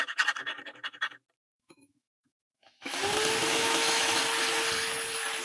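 Round file rasping in quick strokes inside the eye of a steel axe head for about two seconds. After a short gap, an electric drill starts up and runs at a steady hum while a mounted abrasive grinding stone grinds the inside of the axe eye.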